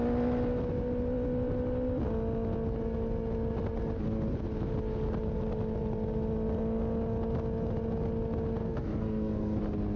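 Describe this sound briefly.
Gen 2 Suzuki Hayabusa's 1340 cc inline-four running under way, with wind rushing past.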